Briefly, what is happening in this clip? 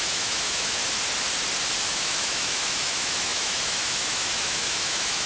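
Steady white noise: an even, unchanging hiss with no breaks, bright in the treble.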